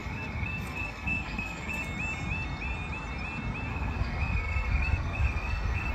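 A high chirp repeating about twice a second at an even pace, over a low rumble that grows louder from about halfway through.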